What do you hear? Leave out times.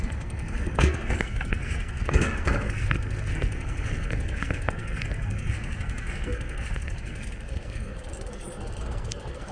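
Outdoor ambience picked up by a walking handheld camera.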